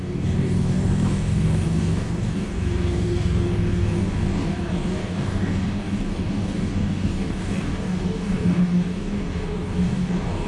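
Empty coal cars of a CSX freight train rolling past, a steady low rumble of wheels on the rails, heard from inside a car.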